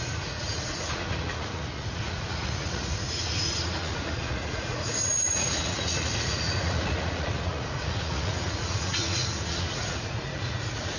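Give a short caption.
BNSF intermodal train's double-stack container well cars rolling past, a steady low rumble of wheels on rail. Brief high-pitched wheel squeals come and go.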